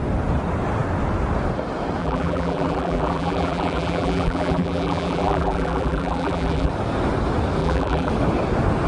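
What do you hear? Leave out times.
Surf breaking and washing over a shallow rocky reef, a loud steady rush, with wind buffeting the microphone.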